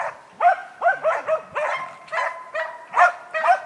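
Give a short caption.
Hunting dog barking at a standing moose.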